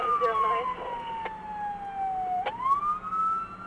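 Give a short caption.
Fire-rescue vehicle's siren on wail, heard from inside the vehicle.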